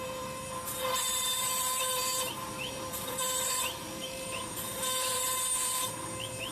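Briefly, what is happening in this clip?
CNC router spindle whining steadily while its cutter mills a fretwork pattern into plywood.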